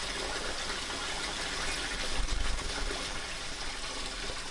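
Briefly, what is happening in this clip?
Kitchen faucet running steadily into a stainless steel sink during dishwashing, with a few sharp clinks of dishes being handled.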